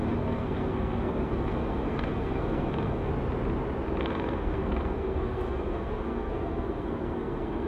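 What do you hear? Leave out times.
Cabin noise of a 1964 Chevrolet Impala under way: its 327 V8 and the tyres running steadily, with creaks and clicks from the interior.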